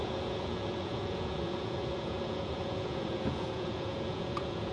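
Steady rush of air over the canopy and fuselage of an engineless Duo Discus glider, heard inside the cockpit, with a faint steady tone running under it and one small click near the end.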